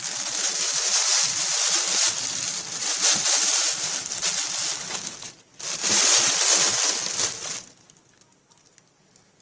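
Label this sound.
rustling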